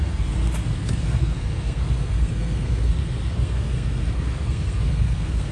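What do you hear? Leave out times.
Steady low background rumble.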